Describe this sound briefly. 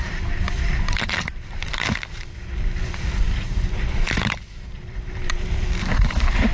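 Banana boat towed fast over open water: wind buffeting the camera microphone and water rushing past, with several sharp splashes of spray hitting the camera.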